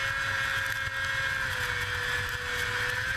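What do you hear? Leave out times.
A 1981 Arctic Cat El Tigre 6000's 500cc two-stroke engine running hard at racing speed. Its pitch dips and climbs again several times as the revs fall and rise. A steady high whine runs with it.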